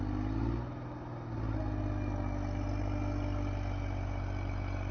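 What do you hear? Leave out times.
Massey Ferguson 246 4WD tractor's diesel engine running steadily under load, pulling a loaded sand trolley through deep mud. Its note dips and picks up again a few times as the throttle changes.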